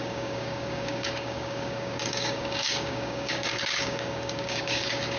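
Metal clicks and rattling of a Remington 870 12-gauge shotgun's forend and action-bar assembly being slid back onto the magazine tube into the receiver: one click about half a second in, a burst of clattering clicks from about one and a half to three and a half seconds in, and another click near the end.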